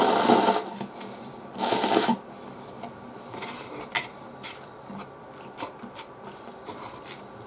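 A person slurping Chicken Ramen instant noodles and soup from a cup: one loud slurp of about a second, a shorter one about two seconds in, then quiet chewing with a few small clicks.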